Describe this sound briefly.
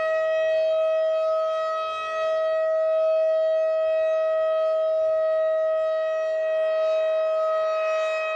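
Federal Signal 2001-DC rotating siren sounding a steady alert tone, its loudness swelling and dipping gently as the horn turns. The pitch sits very low, which the recordist puts down to the 0°F cold.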